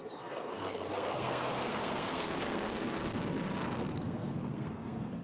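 F-16 fighter jet taking off on afterburner: a loud, rushing jet roar that builds, holds and then cuts off suddenly near the end.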